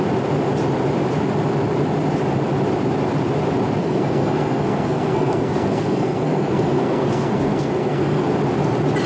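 Steady rushing cabin noise of a Boeing 787-8 Dreamliner in cruise, heard from inside the passenger cabin: constant airflow and engine noise with no change in pitch.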